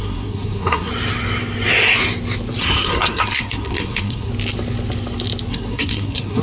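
Light plastic clicks and rustling as the parts of a Mythic Legions action figure are handled, with a brief rustle about two seconds in, over a steady low hum.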